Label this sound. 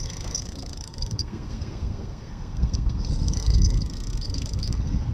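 fishing reel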